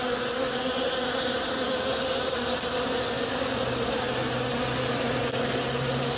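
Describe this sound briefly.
Bees foraging among the flowers of a Boston ivy (oriental creeper) vine, buzzing in a steady, even hum.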